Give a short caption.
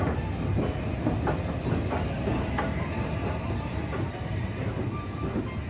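Southern Railway Schools-class steam locomotive No. 30925 and its coaches rolling slowly past along the platform. The wheels click over the rail joints and squeal on the rails.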